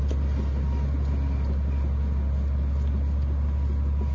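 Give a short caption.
Heavy earthmoving machine's diesel engine running steadily under work.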